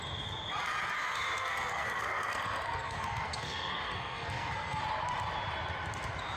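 Indoor volleyball rally sounds echoing in a large gym: short squeaks of sneakers on the hardwood court and sharp hits of the ball, over steady chatter from players and spectators.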